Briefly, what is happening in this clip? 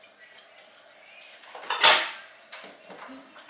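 Kitchen clatter of dishes and utensils being handled at the counter: several separate knocks and scrapes.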